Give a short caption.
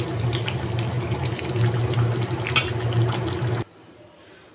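Pigeon curry bubbling in a metal wok over a gas burner, with a metal spatula scraping and clicking against the pan as it is stirred.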